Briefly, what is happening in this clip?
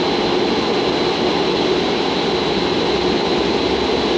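Three-car JR KiHa 40 / KiHa 47 diesel railcar train running slowly past: its diesel engines and wheels on the rails make a steady drone.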